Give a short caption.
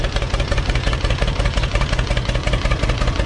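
UTB 445 DT tractor's four-cylinder diesel engine idling with a steady, even beat.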